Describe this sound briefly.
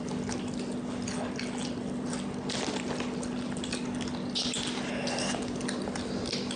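A person quietly chewing and eating French fries, with scattered soft mouth clicks and smacks, over a steady low hum.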